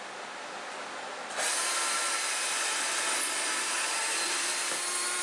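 Electric drill running at a steady speed, boring a hole into a plywood sled. It starts abruptly about one and a half seconds in and cuts off just before the end.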